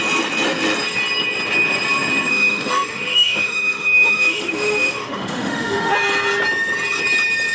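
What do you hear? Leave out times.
Steel wheels of a slow-moving electric railcar and its trailing baggage car squealing on curved track.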